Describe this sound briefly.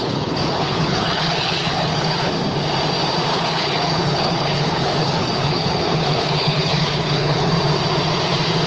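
Rolls-Royce Trent 1000 turbofans of a Boeing 787 running at low thrust as the jet taxis, a steady jet rumble with a thin high whine.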